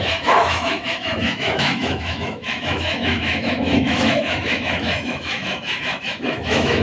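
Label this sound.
trowel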